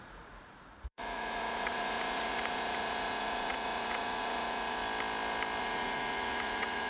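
Smoke machine's pump running steadily, pushing pressurised smoke into a turbo engine, starting a little over half a second in. Faint scattered little pops sound over the hum, like popcorn popping: smoke and pressure bubbling through oil pooled in the intercooler, which the mechanic takes as the sign that the intercooler is full of oil.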